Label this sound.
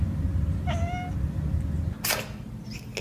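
cat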